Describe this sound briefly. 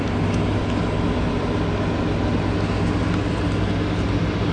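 Steady low machine hum over an even hiss, unchanging.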